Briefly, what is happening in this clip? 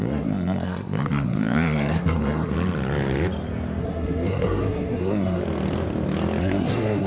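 Racing quad (ATV) engines revving up and down through a rough climb, the pitch rising and falling over and over.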